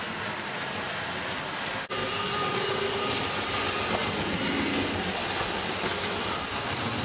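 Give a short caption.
Tri-ang Hornby model trains running on the layout's track: a steady rolling rumble of wheels on the rails.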